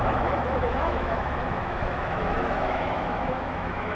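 Steady rush of road traffic from a nearby highway, easing off slightly toward the end.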